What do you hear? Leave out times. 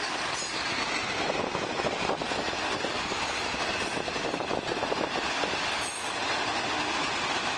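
Autorack freight cars rolling past: a steady rumble of steel wheels on rail, with scattered clacks over the rail joints and a faint high wheel squeal.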